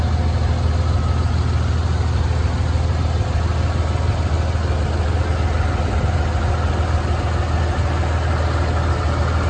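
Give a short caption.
Dodge Ram 3500 dually pickup's engine idling steadily, a deep even drone.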